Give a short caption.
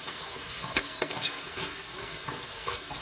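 Onion, tomato and ginger-garlic masala sizzling in hot oil in a metal pot while a spatula stirs it, with irregular scrapes and knocks of the spatula against the pot.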